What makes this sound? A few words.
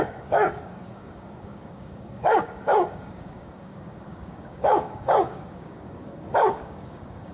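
dog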